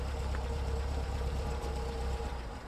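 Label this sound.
car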